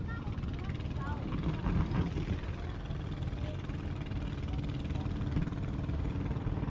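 Steady low rumble of wind on the microphone, with faint voices in the background.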